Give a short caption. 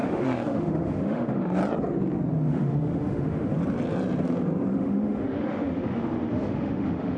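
Stadium Super Trucks' V8 engines racing as a pack: several engines at once, their notes rising and falling as the trucks accelerate, lift and pass through the corners.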